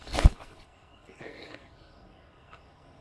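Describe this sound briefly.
Forehand throw of an Innova Gator disc golf approach disc.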